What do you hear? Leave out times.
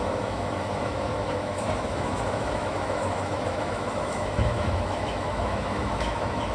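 Electric hand mixer running steadily, its beaters churning a thick mixture in a stainless steel bowl, with a few brief clicks along the way.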